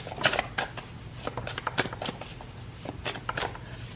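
Tarot cards being shuffled by hand: a quick run of light, irregular card snaps and clicks.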